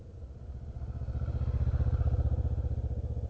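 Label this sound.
motorcycle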